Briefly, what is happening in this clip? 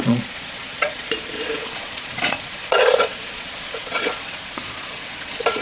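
Metal spoon scraping and clinking against a frying pan and a stainless steel bowl as fried mushrooms are scooped out, in scattered, irregular knocks with a short metallic ring.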